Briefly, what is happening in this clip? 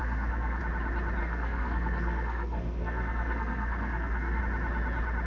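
TTC subway car's telemetry data signal leaking onto the passenger PA speakers: a steady stream of harsh data tones with a low hum beneath.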